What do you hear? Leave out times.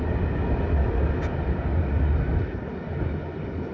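Freight train of open wagons rolling past close by.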